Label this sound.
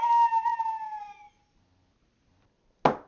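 scream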